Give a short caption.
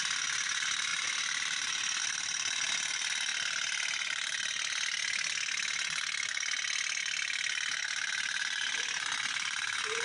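Several toy pop-pop steam boats running in a steel basin of water, giving a fast, steady, rattling putter.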